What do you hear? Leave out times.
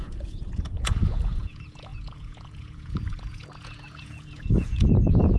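A fishing reel winding a topwater lure back across the surface, with a faint, evenly repeating tick, over low rumbling gusts.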